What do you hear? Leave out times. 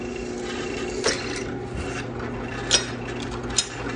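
Drill press running with a twist bit cutting through aluminum angle: a steady motor hum under the rasp of the bit in the metal.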